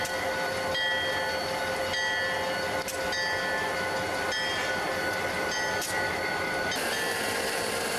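Diesel locomotives idling: a steady, loud mechanical noise with a high whine that cuts in and out every second or so. The noise turns brighter near the end.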